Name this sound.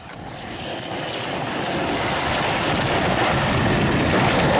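skateboard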